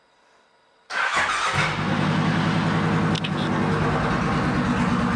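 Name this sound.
motorcycle engine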